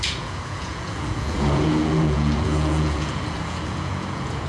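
A motor vehicle's engine passing close by, its steady low note swelling over about a second, holding, then fading away.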